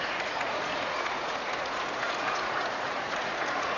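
A large seated audience applauding steadily, a dense wash of many hands clapping.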